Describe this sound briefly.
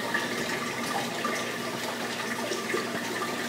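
Steady running and trickling water of a reef aquarium's circulation, with a steady hum of several tones underneath.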